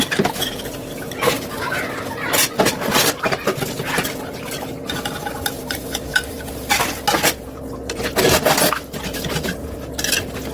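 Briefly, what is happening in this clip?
Dishes being washed: pots, pans and cutlery clinking and clattering against each other at irregular intervals, over a steady low hum.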